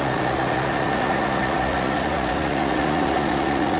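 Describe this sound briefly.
Rental go-kart's small petrol engine running steadily as the kart laps the track.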